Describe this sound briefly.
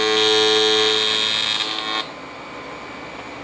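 AC TIG welding arc on aluminium: a steady electric buzz with a high hiss.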